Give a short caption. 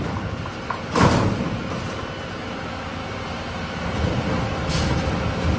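Natural-gas Peterbilt 320 front-loader garbage truck with an Amrep body running.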